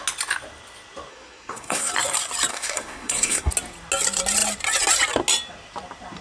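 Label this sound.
ladle and bowl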